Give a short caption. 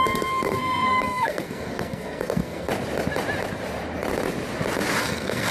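Aerial fireworks firing from the ground in a rapid, unbroken string of shots and bursting reports.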